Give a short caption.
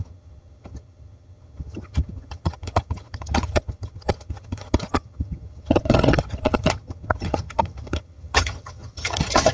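Axe chopping into a standing log, hewing one side flat.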